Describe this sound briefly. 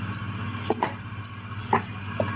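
A mango being peeled: a few light, irregular clicks and small scrapes, over a steady low hum.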